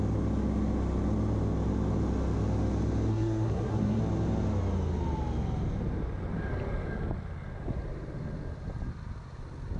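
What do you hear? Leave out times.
Dixon mower's engine running at high speed.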